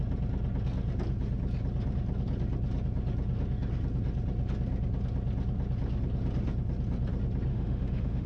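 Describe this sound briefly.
An engine idling steadily.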